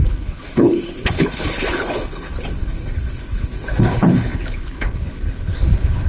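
Water slapping and sloshing against a small boat's hull, with wind on the microphone, a few light knocks and a brief louder sound about three and a half seconds in.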